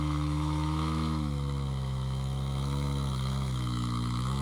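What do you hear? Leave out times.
Rock buggy's engine revving up and down under throttle as the buggy crawls up a rock ledge, its pitch rising and falling again and again.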